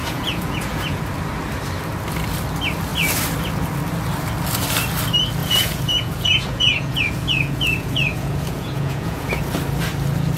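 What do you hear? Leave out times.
Hen clucking as she steps into a straw-lined nest basket and settles onto her eggs, with scattered rustles and clicks from the straw and basket as she moves.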